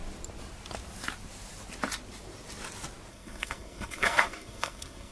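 Light handling noise: a low rumble and scraping as a wafer ice cream cone is pushed into a motorcycle's exhaust tip, then scattered faint clicks, the sharpest about four seconds in.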